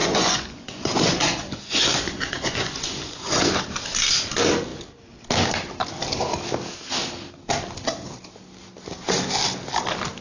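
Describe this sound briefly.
A cardboard shipping box and the trading-card box inside it being opened by hand: irregular bursts of tape and cardboard tearing and packaging crinkling.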